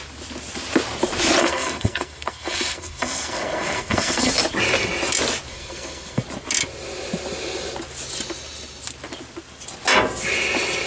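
Wrench being fitted to and turned on bolts under a truck: scattered metallic clicks, knocks and scraping, with a louder short noise near the end.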